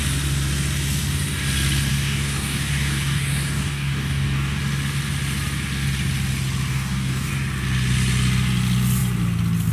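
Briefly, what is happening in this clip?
Engine of a motorized rice-hauling cart running steadily under a load of rice sacks.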